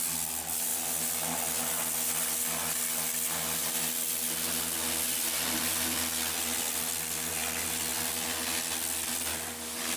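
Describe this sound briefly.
Pressure washer running steadily, its motor and pump giving a constant hum under the hiss of the water jet spraying on a car's underbody and the concrete.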